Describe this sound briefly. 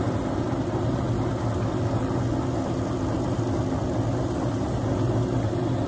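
Helicopter running at idle on its landing pad: a steady engine hum with a thin high whine.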